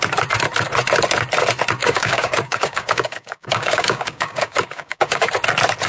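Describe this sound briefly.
Steady typing on a computer keyboard.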